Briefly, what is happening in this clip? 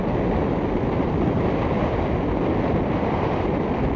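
Airflow buffeting a pole-mounted GoPro's microphone in paragliding flight: loud, steady wind noise, dipping briefly now and then.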